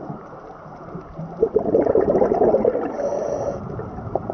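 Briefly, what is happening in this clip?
A scuba diver's regulator breathing underwater: a short hissing inhale.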